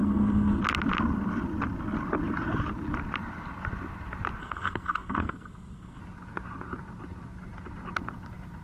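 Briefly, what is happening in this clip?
Mountain bike ridden over rough ground, heard through a handlebar-mounted action camera: the bike and camera mount rattle and knock with each bump over rushing noise.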